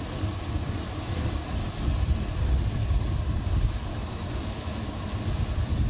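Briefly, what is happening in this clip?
SNCF 141 R 840 Mikado steam locomotive venting steam from its cylinder drain cocks.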